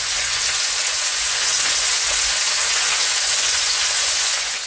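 Pieces of beef liver sizzling steadily as they fry in vegetable oil in a frying pan, fading out at the very end.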